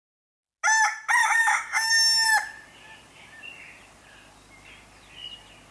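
Rooster crowing once, a cock-a-doodle-doo in three parts ending on a long held note, starting about half a second in. After it come a faint steady background and a few faint high chirps.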